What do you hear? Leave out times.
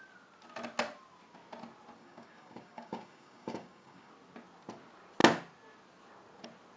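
Scattered clicks and knocks of a projector's circuit board and plastic case being handled and pressed into place.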